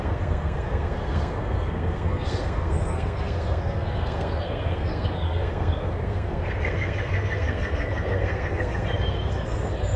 the sound of freight trains is audible day and night. in spring and summer time, people hang out here for fun and recreation.
(SD702, Audio Technica BP4025)